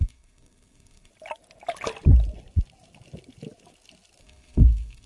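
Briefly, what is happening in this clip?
Slow heartbeat.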